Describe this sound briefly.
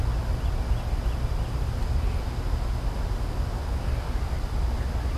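Steady low rumble of wind on the microphone by a pond.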